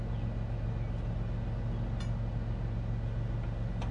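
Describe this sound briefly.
Tractor diesel engine idling steadily behind a hitched grain drill.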